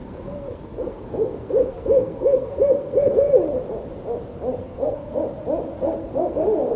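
An owl calling: a faint run of short, wavering hoots, about three a second, lasting some six seconds.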